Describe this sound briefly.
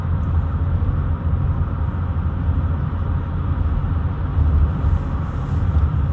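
Road and tyre noise of a car driving on an expressway, heard from inside the cabin: a steady low rumble.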